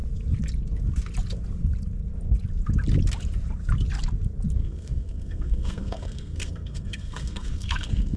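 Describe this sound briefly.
Water sloshing and splashing in irregular small strokes over a steady low rumble.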